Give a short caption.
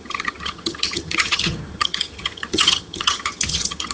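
A snap-off utility knife blade shaving and cutting a bar of dry soap: quick, irregular, crisp crunching scrapes as curls and flakes break off.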